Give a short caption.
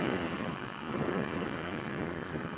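Jet engines of a Southwest Airlines Boeing 737, loud as it rolls past at speed on the runway.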